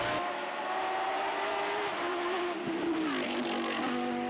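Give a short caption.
Lamborghini Huracán Super Trofeo Evo's naturally aspirated V10 racing engine revving hard under acceleration. Its pitch climbs and drops back several times with gear changes and lifts. It is heard first from inside the cabin.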